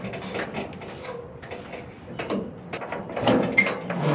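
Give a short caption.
A gate being pulled shut.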